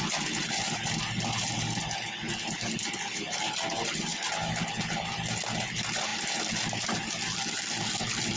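Plastic shipping pouch crinkling and rustling as it is handled and cut open with scissors, with scattered small crackles and clicks.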